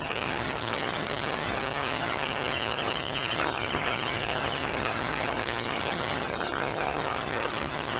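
Horses' hooves on dirt as riders pull up and the horses stand, under a steady crackling hiss from an old film soundtrack.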